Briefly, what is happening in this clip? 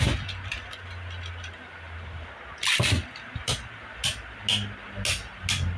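Beyblade spinning tops clattering against each other and the plastic stadium wall: many sharp, irregular clicks and knocks.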